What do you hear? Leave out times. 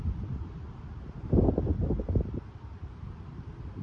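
Wind buffeting the microphone with a steady low rumble.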